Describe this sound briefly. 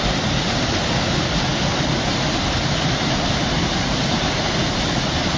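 Waterfall and white-water mountain stream rushing over rocks, a steady, unbroken noise of falling water.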